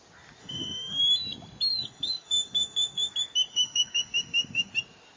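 Great stone-curlew (stone plover) calling: a rising whistle about half a second in, then a rapid run of about fifteen short, loud whistled notes, about five a second, each a little lower in pitch, that stops abruptly near the end.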